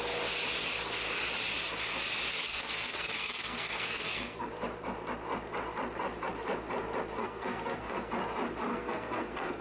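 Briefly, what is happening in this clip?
Queensland Railways PB15-class 4-6-0 steam locomotive working a train.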